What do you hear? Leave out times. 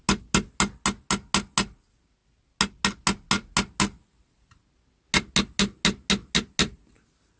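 Small hammer striking a punch to tap down the rivets on a diecast toy's metal baseplate.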